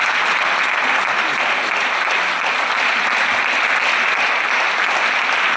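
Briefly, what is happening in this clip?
Audience applauding, dense and steady.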